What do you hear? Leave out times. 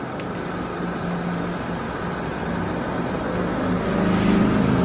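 Airbrush compressor running with a steady motor hum.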